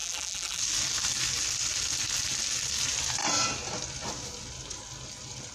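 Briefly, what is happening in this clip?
Onions, green chillies, curry leaves and mint sizzling in hot oil in a steel pan.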